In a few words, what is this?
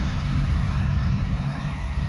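engine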